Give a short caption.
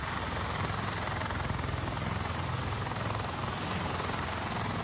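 A USMC CH-53E Super Stallion heavy-lift helicopter runs on the ground with its rotors turning, from its three turbine engines. It is loud and unchanging: a deep rotor beat under a broad rush of turbine noise.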